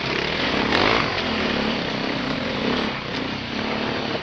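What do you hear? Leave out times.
Off-road dirt bike engine running steadily at low revs.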